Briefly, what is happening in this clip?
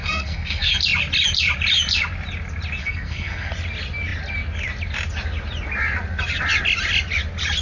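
Birds chirping and calling in the surrounding trees.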